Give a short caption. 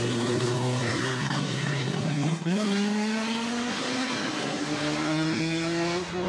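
De Tomaso Pantera's Ford 351 Cleveland V8 accelerating hard, its pitch climbing through each gear.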